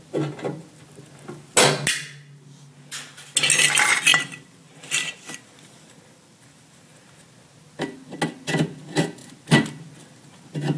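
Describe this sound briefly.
Hand cutters snipping through a mini fridge compressor's refrigeration lines and metal clanking as the compressor is handled: a series of separate clicks and clanks.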